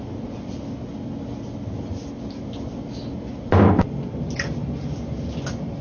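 Kitchen handling noises while seasoned pineapple is mixed by hand: faint small clicks, then one loud knock and a sharp click about three and a half seconds in. A hiss starts near the end.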